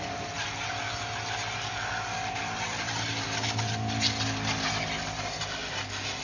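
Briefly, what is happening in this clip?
Electric high-pressure washer running, its motor humming steadily while the water jet hisses and spatters against a scooter and the concrete.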